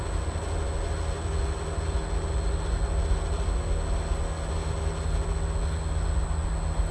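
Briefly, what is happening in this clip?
Vaillant aroTHERM plus 7 kW air-source heat pump outdoor unit running with a steady low hum and a few held tones.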